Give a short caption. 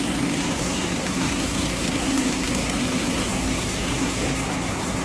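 Small gasoline engine of a Norwood LM30 portable bandsaw sawmill running steadily under load while the band blade cuts lengthwise through a log.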